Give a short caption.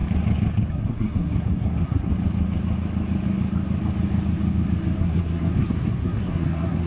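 Diesel-electric locomotive engine running under power as the train approaches, a steady deep drone that grows louder over the whole stretch.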